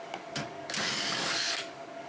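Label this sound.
power driver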